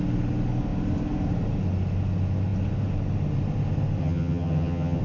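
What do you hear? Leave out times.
Diesel engine and road noise inside the cab of a Peterbilt rollback tow truck driving at highway speed.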